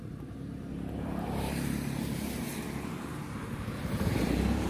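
Engine of the vehicle carrying the camera running on the move, with a steady low hum under wind and road noise. The noise builds about a second in and grows louder again about four seconds in.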